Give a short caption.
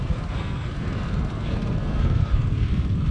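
Steady, fluctuating rumble of wind on the microphone during a bicycle ride, with no voices.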